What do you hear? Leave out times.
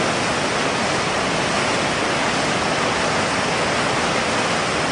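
Whitewater rapids rushing over rocks: a steady, unbroken rush of water.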